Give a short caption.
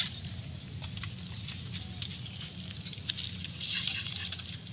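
Crinkling and crackling of plastic packets and bags being handled and torn open, with scattered sharp clicks.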